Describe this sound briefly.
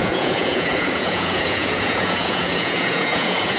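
Exo commuter train of bilevel passenger coaches passing close by: a rush of wheel and rail noise with clicking over the rail joints.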